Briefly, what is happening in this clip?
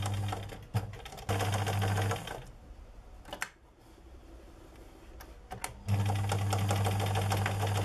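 Electric domestic sewing machine stitching velcro onto fabric in three runs: two short runs close together.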